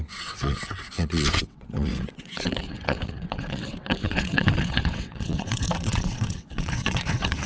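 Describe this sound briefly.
Hand deburring tool's swivel blade scraping around the edge of a bolt hole in a painted steel strut housing, in repeated irregular strokes, cutting away crusty paint and putting a beveled edge on the hole.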